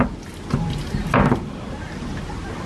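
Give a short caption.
Metal spoon clinking and scraping against a glass mixing bowl while mashing cooked sweet potato, in sharp irregular clinks.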